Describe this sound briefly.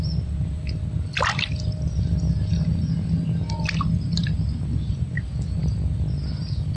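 A hand sloshing and groping in a shallow hole of muddy water.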